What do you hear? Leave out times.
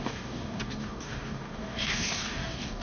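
Hands handling a cardboard album and a paper photo card: soft taps and rubbing.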